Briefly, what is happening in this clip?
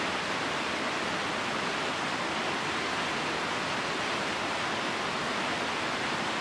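Mountain stream rushing over rocks.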